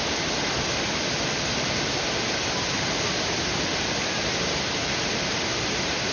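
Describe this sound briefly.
Small waterfall pouring through a stone weir and over rocks into a pool, a steady rush of water.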